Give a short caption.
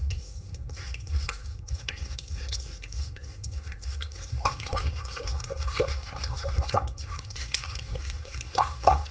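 Thick egg-and-flour batter being stirred with a silicone spatula in a stainless steel bowl.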